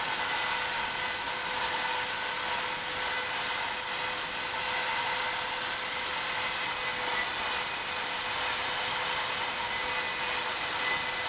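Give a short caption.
Router spindle of a BobsCNC E3 desktop CNC running at high speed as its pointed bit carves star outlines in wood: a steady high whine over a cutting hiss. The pitch dips briefly a few times as the bit takes more load.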